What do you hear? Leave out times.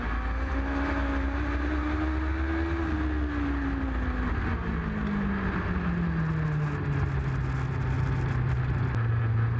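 Onboard sound of a Legends race car's Yamaha four-cylinder motorcycle engine at racing speed.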